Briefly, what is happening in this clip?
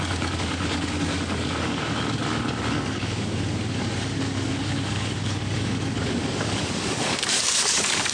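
Flat-bottom boat's motor running steadily at speed over choppy water, with the rush of wind and water over it.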